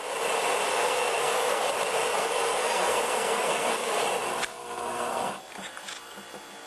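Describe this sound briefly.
Saeco Talea super-automatic espresso machine brewing an espresso.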